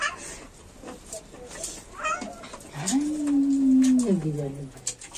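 A single drawn-out animal call about two and a half seconds in, lasting nearly two seconds: it rises, holds, then drops lower at the end. Faint clicks of hands and steel plates during a meal come through around it.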